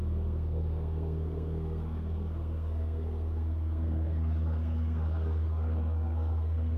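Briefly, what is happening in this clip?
Cessna 172 piston engine and propeller heard from inside the cockpit, running at low power.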